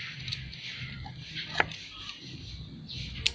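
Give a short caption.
Plastic wiring-harness connectors being handled, giving a few sharp clicks and taps.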